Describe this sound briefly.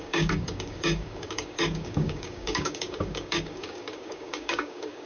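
Irregular metallic clicks and clinks of a hand tool working the carburetor bolts and linkage on a Mercury Thunderbolt 500 50 hp outboard powerhead.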